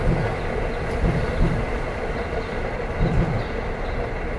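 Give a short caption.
Skateboard wheels rolling fast over rough asphalt: a continuous loud rumble with a few heavier thumps.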